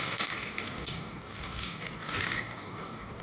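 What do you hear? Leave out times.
Light handling clicks and taps as a small screw is fitted into an angle grinder's plastic housing by hand.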